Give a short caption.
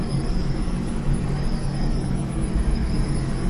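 Dark ambient horror drone: a loud rushing noise over steady low humming tones.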